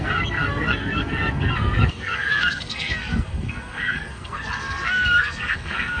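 A flock of laughing gulls calling: many short, bending calls overlapping one another without a break. A low background rumble drops away about two seconds in while the calls go on.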